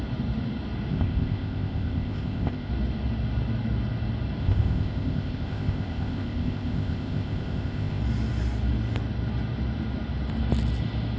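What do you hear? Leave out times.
Steady low rumble of a Belgian Railways I10 passenger coach running along the track at speed, heard from inside the coach.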